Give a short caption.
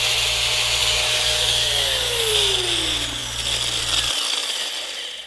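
Angle grinder with a steel cutting disc cutting through an aluminium transmission tail-housing rib: a steady high whine with grinding hiss.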